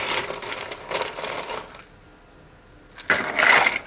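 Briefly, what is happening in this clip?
Bar tools and glassware clinking while a cocktail is made. A couple of sharp clinks come first.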